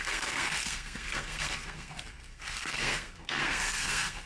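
Protective packaging being pulled open and crumpled by hand: several bursts of rustling and crinkling, with a sudden sharp crackle about three seconds in.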